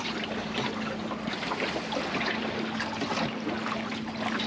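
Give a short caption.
Water splashing and lapping against the hull of a small wooden sailing dinghy, a Welsford Navigator, under way, with scattered knocks and clicks from the boat.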